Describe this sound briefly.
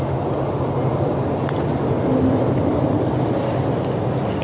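Steady outdoor ambience with a low rumble while a golf putt is played.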